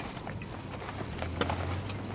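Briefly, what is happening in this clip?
Car driving over rutted sand, heard from inside the cabin.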